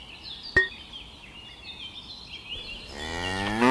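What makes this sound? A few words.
cow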